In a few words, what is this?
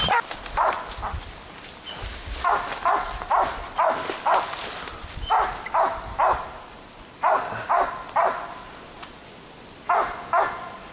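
dog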